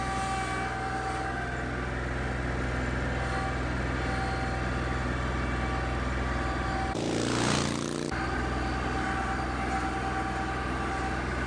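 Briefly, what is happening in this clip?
Kubota L3901 tractor's three-cylinder diesel engine running steadily under load while it works the front loader.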